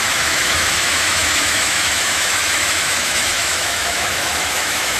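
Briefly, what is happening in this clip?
Lionel O-27 toy train running on tinplate track with a steady rumble and rattle of wheels and motor.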